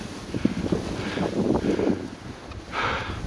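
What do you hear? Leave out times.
Skis swishing and scraping through snow on a descent, in a series of turns, with wind buffeting the microphone.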